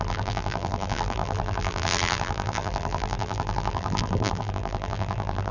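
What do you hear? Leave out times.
A small engine running steadily, a fast even putter under a constant drone, with a few light knocks over it.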